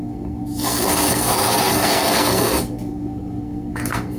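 Aerosol can of whipped cream spraying: a steady hiss for about two seconds, starting about a second in. A light click follows near the end.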